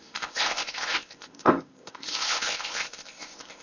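Irregular crinkling and rustling of plastic or foil packaging as items are handled, with small clicks and one brief squeak near the middle.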